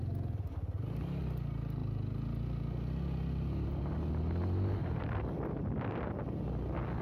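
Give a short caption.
Motorcycle engine running under way on a rough dirt track, its pitch rising and falling with the throttle.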